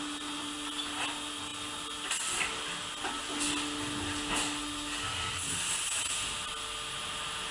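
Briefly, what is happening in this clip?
Automatic pallet stacker with a hydraulic lifting table working as wooden pallets are piled: a steady machine hum comes and goes.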